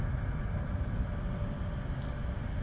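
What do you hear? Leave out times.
Boeing C-17 Globemaster III's four Pratt & Whitney F117 turbofan engines running at low taxi power: a steady rumble with a faint, even whine over it.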